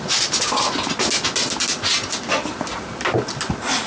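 A restless pet dog moving about a small room, heard as faint, irregular clicks and taps.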